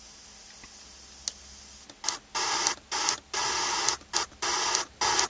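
Car FM radio tuned down the band in small steps. First comes a quiet stretch on an unmodulated carrier, with only a faint hum. Then, from about two and a half seconds in, bursts of static hiss alternate with short silences as the audio mutes at each tuning step, getting louder near the end.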